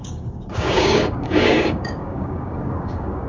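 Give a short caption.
A small plastic jam sachet crinkling and rubbing as it is handled and squeezed out onto a slice of bread.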